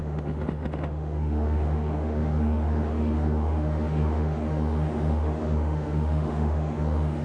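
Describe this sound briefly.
An airboat's propeller and its Cadillac 500 cubic-inch big-block V8 engines running steadily under way, with wind rushing on the microphone.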